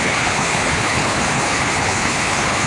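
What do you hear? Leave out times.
Steady rushing of a waterfall, an even hiss of falling water.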